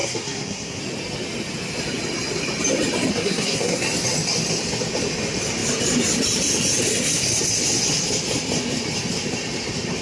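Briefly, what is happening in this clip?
Passenger express coaches of the Raipur–Secunderabad Superfast Express rolling past, with a steady rumble of wheels on rails and a rapid, continuous clatter.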